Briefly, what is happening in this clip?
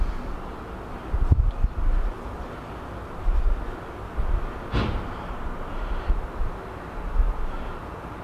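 Wind buffeting the microphone in gusts, with a few light knocks scattered through.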